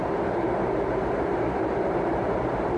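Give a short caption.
Singapore MRT Circle Line train running, heard from inside the carriage.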